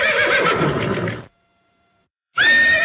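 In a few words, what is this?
horse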